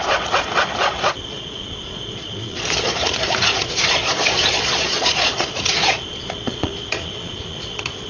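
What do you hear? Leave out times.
Silicone spatula pressing strawberry purée through a fine metal sieve.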